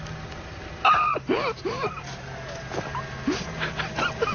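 A vehicle engine idling with a steady low hum, with short bursts of voices over it about half a second in and again around the middle.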